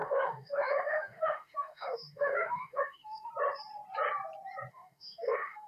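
A dog barking over and over, short barks about two a second.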